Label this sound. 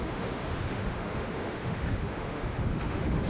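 rapids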